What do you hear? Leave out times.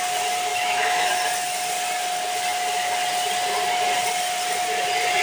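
Shark NV601UK Lift-Away upright vacuum cleaner running with a steady whine while it sucks up polystyrene beanbag beads from the carpet.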